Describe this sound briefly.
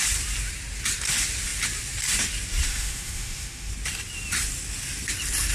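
Tall grass stalks being cut and gathered by hand.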